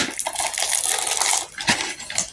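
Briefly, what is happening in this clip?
Rustling and crinkling of packaging being handled.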